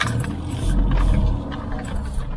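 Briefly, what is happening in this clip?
A car crawling over a rough dirt and gravel track, heard from inside the cabin: an uneven low rumble with frequent small knocks and rattles as the wheels go over stones and the body jolts.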